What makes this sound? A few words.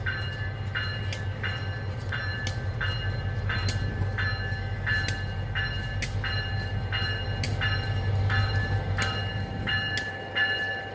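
locomotive bell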